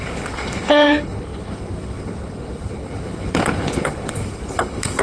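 Celluloid-plastic table tennis ball being struck back and forth in a fast rally: a quick run of sharp clicks of ball on rubber-covered bats and table starting about two-thirds in, the first the loudest. Before it, a short steady-pitched tone about half a second in over quiet hall ambience.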